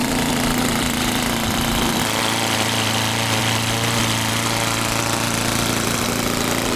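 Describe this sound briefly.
Model airplane engine running steadily.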